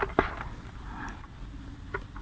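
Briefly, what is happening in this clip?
Hands breaking up and crumbling a block of straw-mushroom spawn in a plastic basin.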